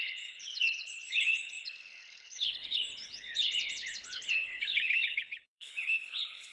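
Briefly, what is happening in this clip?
Birdsong: several birds chirping and trilling in quick, overlapping phrases.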